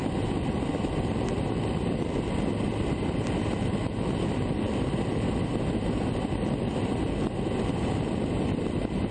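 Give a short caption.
Honda CB1300 Super Bol d'Or's inline-four engine running at a steady expressway cruise, heard from a camera mounted on the motorcycle. The engine note holds steady, with no gear changes or throttle swells.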